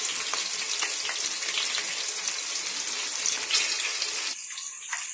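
Sliced onions, green chillies and mint frying in hot oil in an aluminium pot: a steady sizzle with small crackles and pops, a little quieter about four and a half seconds in.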